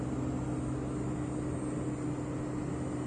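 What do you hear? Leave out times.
LG Multi V5 VRF outdoor unit running.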